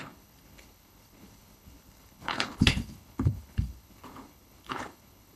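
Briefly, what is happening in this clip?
A cat's paws thudding and claws scrabbling on bare wooden floorboards in several short flurries as it pounces and runs, with quiet gaps between.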